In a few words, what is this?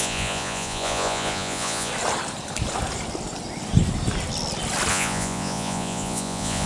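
waves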